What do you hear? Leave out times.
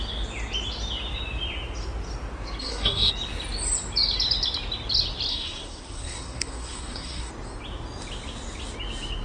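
Songbirds singing.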